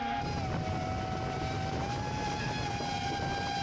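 FPV quadcopter's brushless motors and propellers whining at a nearly steady pitch, heard from on board. From about half a second in, the low rumble of wind on the microphone grows stronger.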